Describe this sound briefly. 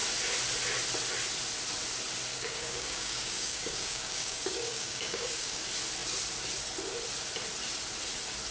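Onion and spice masala sizzling in a non-stick kadai while a wooden spatula stirs it, with light scrapes against the pan. The spice paste is being fried down for a curry base.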